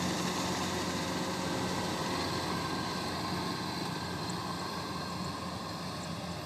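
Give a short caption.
Kubota DC-93 rice combine harvester running and cutting standing rice: its diesel engine and threshing machinery make a steady mechanical noise.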